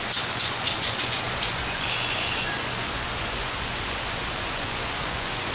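American red squirrel cracking seeds with its teeth: one sharp click, then a run of about seven sharp clicks that come quicker and fainter.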